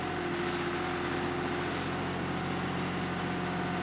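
Kioti compact tractor's diesel engine running steadily under throttle as the tractor moves slowly forward in four-wheel drive.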